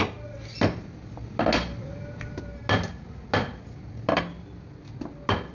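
Wooden rolling pin knocking and clacking against a glass tabletop as dough is rolled out: about ten sharp knocks at uneven intervals, some with a short glassy ring.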